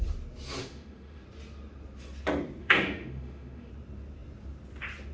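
Billiards shot: the cue strikes the ball at the start with a dull knock, then balls click sharply against each other twice in quick succession about two and a half to three seconds in, and once more, fainter, about five seconds in.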